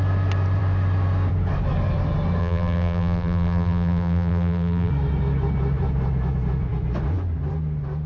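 Drift car's engine heard from inside the cockpit, running at a steady pitch that shifts about one and a half seconds in and again near the end, then growing quieter.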